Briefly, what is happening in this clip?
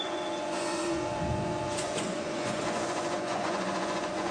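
Factory machinery running with a steady hum of several held tones, with a few faint clicks over it.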